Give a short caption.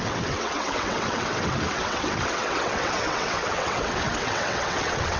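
River water rushing steadily.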